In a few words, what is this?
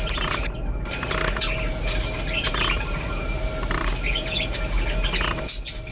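budgerigar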